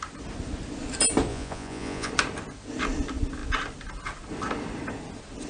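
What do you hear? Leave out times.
Scattered light clicks and ticks of metal parts being handled as a DRO linear scale is set against a lathe's cross slide with an Allen key.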